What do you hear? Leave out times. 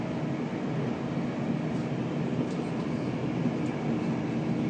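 Steady running noise heard inside a Mark 4 coach of an InterCity 225 train travelling at speed: a continuous rumble of wheels on rail, with a faint high steady whine over it.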